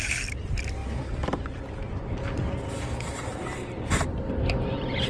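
Steady low rumble of traffic on a bridge overhead, heard from the water beneath it. A brief scraping rustle right at the start and a few sharp clicks and knocks come from a rod, reel and gear being handled in a kayak.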